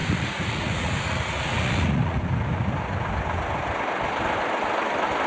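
Steady running noise of a heavy lorry under way on the road, engine and road rumble together. About two seconds in the sound changes abruptly, and the deep rumble thins out a little later.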